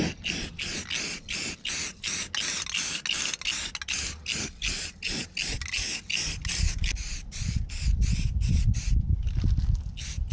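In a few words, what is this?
spray paint can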